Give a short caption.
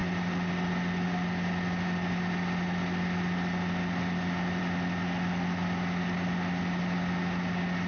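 Bergkamp M1 continuous microsurfacing paver running steadily as it lays microsurfacing: a constant engine and machinery drone with a strong low hum and fainter, higher steady tones.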